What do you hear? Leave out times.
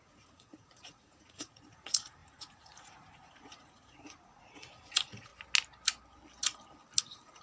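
Close-miked chewing of a mouthful of rice and vegetables, with frequent sharp crunches and wet mouth clicks at irregular intervals.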